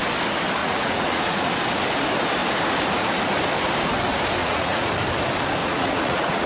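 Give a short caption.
Large alpine waterfall and the white-water mountain river below it: a loud, steady rush of falling and churning water.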